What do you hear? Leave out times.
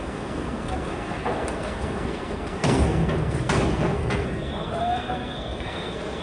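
Indoor swimming-pool race ambience: indistinct shouting from the pool deck over a steady wash of splashing water.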